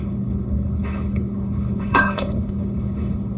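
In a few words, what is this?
glassware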